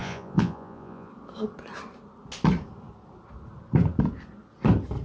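A mirrored glass picture frame knocking and tapping against a wall as it is set in place, about four or five short knocks a second or so apart.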